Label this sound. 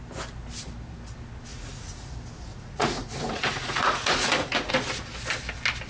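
pencil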